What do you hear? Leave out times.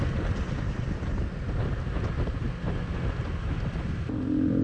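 Motor scooter riding along, its engine running under a steady rush of wind over a helmet-mounted microphone.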